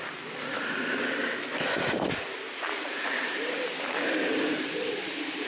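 Birds singing in woodland over a steady outdoor background, with a brief louder sound about one and a half seconds in.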